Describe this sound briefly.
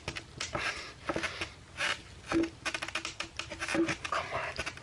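A skateboard wheel being twisted and pried against the truck axle to force out its old, stuck bearing: irregular scraping, clicking and creaking of urethane, metal and a plastic glove.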